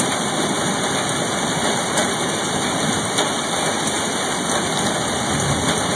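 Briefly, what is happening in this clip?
Steady hiss of light rain falling after a thunderstorm.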